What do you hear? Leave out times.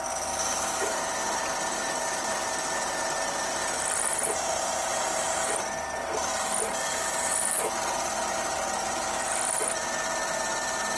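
CNC-converted Central Machinery mill cutting a graphite mold block with an end mill.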